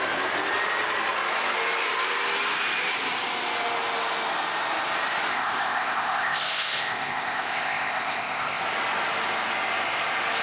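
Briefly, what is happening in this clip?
Orion V transit bus's Detroit Diesel Series 50 engine pulling away.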